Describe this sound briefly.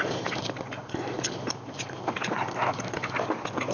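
People eating at a table: chewing, with chopsticks and spoons clicking against small porcelain bowls and the clay pot in irregular light clicks.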